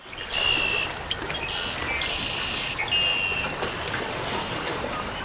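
Steady ambient background noise, a hiss like outdoor ambience, with several short high-pitched chirps scattered through it. It starts abruptly after a moment of dead silence.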